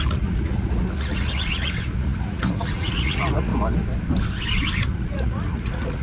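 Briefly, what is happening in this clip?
Steady low hum of the boat's idling outboard motor with wind on the microphone, and short intermittent bursts of whirring as a fishing reel is cranked to bring up a heavy hooked fish.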